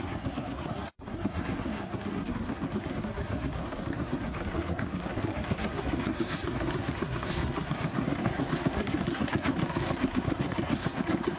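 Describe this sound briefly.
Engine of a concrete mixer machine running steadily with a fast even beat as the drum turns.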